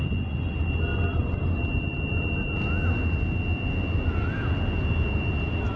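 Low, steady rumble of a Hyundai Rotem 3000-series diesel-electric locomotive hauling a container freight train as it approaches, with a thin, steady high-pitched whine over it. From about two and a half seconds in, a short rising-and-falling whistle repeats roughly every second and a half.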